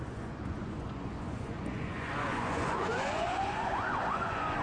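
Wind rushing on the microphone, then about two seconds in an emergency vehicle's siren comes in, rising and then wailing quickly up and down.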